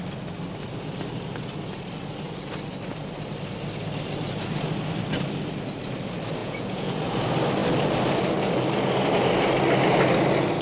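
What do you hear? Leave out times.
Military trucks and an armoured vehicle driving past in a column, engines running steadily with road noise.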